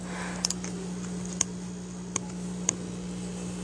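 Steady low hum of a small aquarium air pump, with several light, sharp clicks scattered through it.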